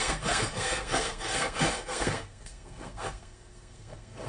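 A milled steel 3/4 inch key-stock bar slid back and forth in the slot of a SWAG band saw table, metal scraping on metal in quick strokes about three a second. The strokes fade after a couple of seconds, with a few fainter ones near the end. The bar is a snug sliding fit in the slot.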